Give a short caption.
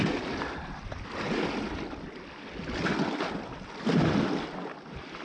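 Small waves splashing and washing against a rocky shoreline, rising and falling in surges, with wind buffeting the microphone.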